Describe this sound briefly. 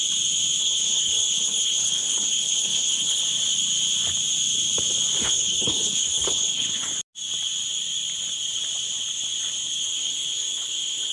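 Steady, high-pitched chorus of tropical forest insects droning in several layered pitches, with a few faint clicks.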